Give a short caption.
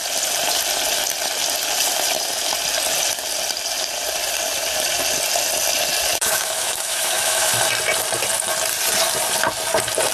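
Chopped bacon sizzling in a little oil in a Trangia pan, stirred and scraped with a wooden spoon.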